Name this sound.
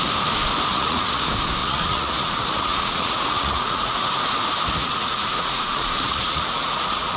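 river rapids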